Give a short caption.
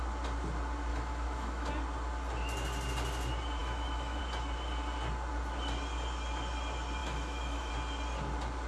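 Direct-to-garment printer running: a steady machine hum.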